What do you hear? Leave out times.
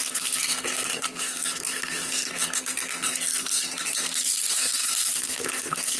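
Wire whisk beating runny batter in an aluminium pan.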